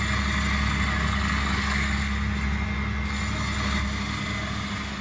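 A steady mechanical rumble with a low hum and a hiss over it, fading away near the end.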